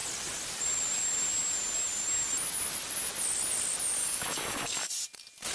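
Pneumatic die grinder running at high speed in the exhaust port of a VW 1.8T 20-valve aluminium cylinder head, porting the port: a steady air hiss with a high whine that drops in pitch about two and a half seconds in and wavers. It stops about five seconds in.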